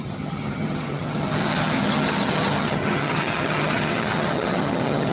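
Steel roller coaster train (Expedition GeForce) running along its track with a rumbling rush of noise, which grows louder about one and a half seconds in.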